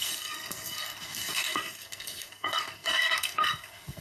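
A metal spoon scraping and pushing crisp fried split lentils across a paper towel on a plate, with dry rustling and scattered light clicks. Near the end the lentils are tipped off the paper into a dish with one sharp clatter.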